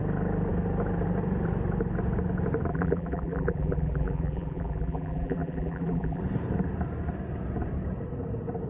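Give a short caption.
TVS XL100 moped's engine running steadily.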